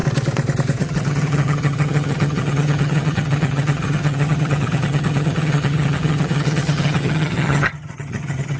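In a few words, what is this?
motorcycle engine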